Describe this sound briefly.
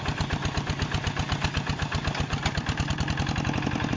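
Single-cylinder diesel engine of a Quick two-wheel hand tractor running steadily under load, a rapid, even chugging, as it drags its cage wheels and plough through a wet, stubbly rice paddy.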